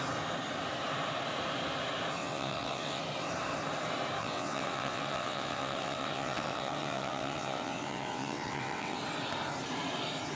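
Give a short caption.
Handheld vacuum cleaner running steadily, its nozzle sucking grit out of the grooves of a sliding door track.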